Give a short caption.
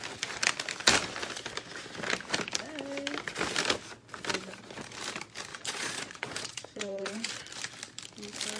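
Plastic and paper takeout bags crinkling and rustling as they are pulled open and handled.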